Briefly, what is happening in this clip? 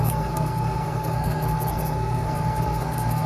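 Steady mechanical hum: a constant low drone with a fainter higher tone above it, unchanging throughout.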